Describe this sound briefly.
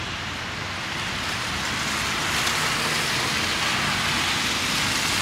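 Street traffic hiss.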